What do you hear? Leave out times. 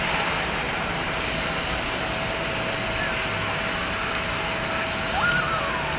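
Jet airliner engines running at an airport: a steady rumble and hiss with a faint constant tone.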